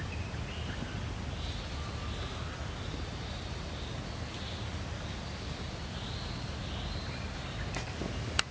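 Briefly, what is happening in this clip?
Forest ambience.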